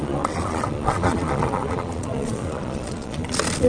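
Indistinct voices talking in the background, with light scraping and rustling noises and a few sharp clicks near the end.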